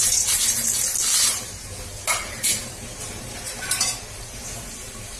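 Coarse salt poured off a steel plate onto spice powder in a steel pot, a grainy hiss for about two seconds, followed by two sharp metallic clinks as the plate is handled and set down.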